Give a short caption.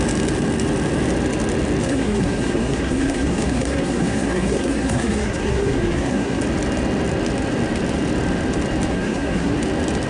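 Steady whooshing roar of restaurant ventilation and charcoal-grill noise, with meat fat crackling and sizzling over the coals.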